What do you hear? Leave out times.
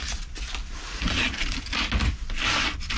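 Rustling and crinkling from handling the gaskets of a head gasket set and their packaging, with a few light knocks.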